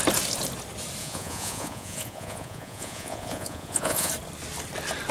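Light handling knocks of a plastic coolant overflow bottle, with a faint trickle of coolant draining out of it into a drain pan about four seconds in.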